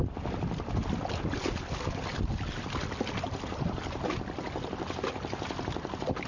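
Seawater sloshing and splashing among concrete breakwater blocks, with irregular small splashes and knocks.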